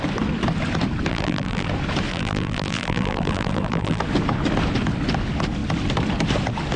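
Wind buffeting the microphone and water rushing and splashing along the hull of a moving boat, a steady low rumble with many small splashes over it.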